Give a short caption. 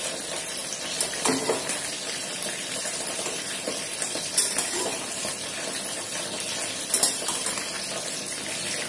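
A spatula stirring and turning cooked rice in a stainless steel pressure cooker, scraping and knocking against the pot's sides at irregular moments, over a steady hiss.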